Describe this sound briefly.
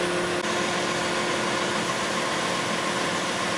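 Bridge inspection truck running with a steady mechanical hum from its engine and hydraulic boom drive while the boom is in motion; the level steps up and down a few times.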